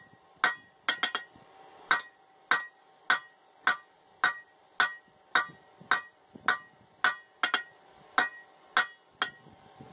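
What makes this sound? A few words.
hammer on anvil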